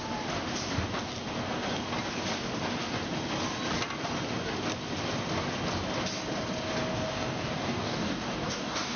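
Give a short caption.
Factory-floor noise of a motor stator production line: a steady, dense clatter of running machinery over a low hum, with scattered sharp clicks.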